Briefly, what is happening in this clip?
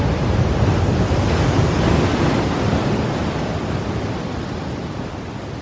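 Ocean surf.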